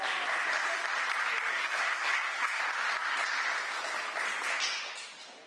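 Audience applauding, a dense, steady clapping that dies away about four and a half seconds in.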